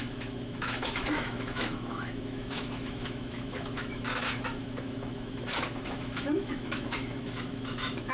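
Scattered short clicks, knocks and rustles of a person straining to pull herself up from the floor into a wheelchair, over a steady low hum.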